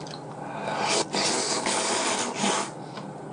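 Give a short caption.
A person slurping ramen noodles loudly.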